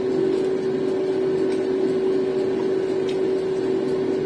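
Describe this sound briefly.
Air fryer running: a steady fan hum with one constant mid-pitched tone.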